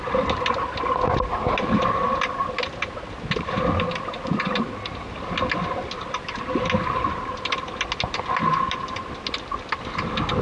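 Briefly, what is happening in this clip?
Underwater ambience picked up by a submerged camera: a faint, muffled murmur of moving water with many scattered sharp clicks and crackles, swelling a little louder now and then.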